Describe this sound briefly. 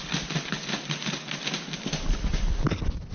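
Footsteps crunching through dry leaf litter, a rapid run of small crackles.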